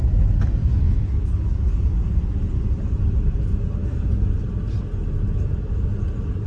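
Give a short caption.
Steady low engine rumble with a faint hiss over it, unbroken throughout.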